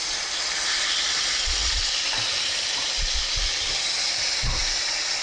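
Pacific rock cod fillets searing in hot olive oil in a frying pan: a steady sizzle, with a few soft low thumps about 1.5, 3.1 and 4.5 seconds in.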